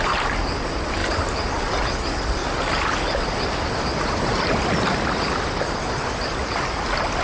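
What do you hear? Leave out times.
Small waves of gentle surf washing up over a fine pebble beach: a steady hiss of water over the stones.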